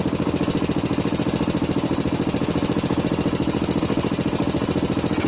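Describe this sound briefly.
Air-cooled single-cylinder motorcycle engine idling steadily with a very loud, rough noise, the sign of a mechanical fault.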